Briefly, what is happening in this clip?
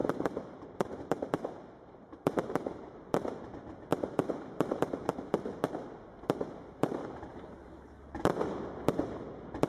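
Fireworks display.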